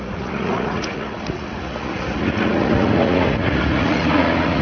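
Engines of a formation of aerobatic display aircraft droning overhead. The engine note bends upward and grows louder about three seconds in. Wind buffets the microphone.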